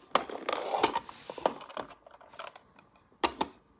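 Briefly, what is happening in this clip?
Small toy pieces being handled and set down. There are a few short clusters of sharp clicks and two longer stretches of rubbing, scraping and clattering.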